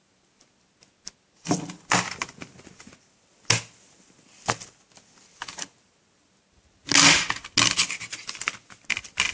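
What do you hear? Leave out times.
A plastic Blu-ray case and its packaging being handled: scratchy rustling and tearing with sharp clicks.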